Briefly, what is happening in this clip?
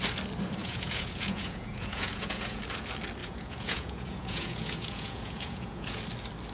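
Thin plastic sheets crinkling and rustling as they are peeled off a freshly pressed corn-masa tortilla and laid back flat.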